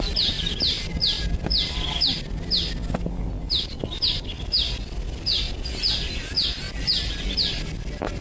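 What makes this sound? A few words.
bird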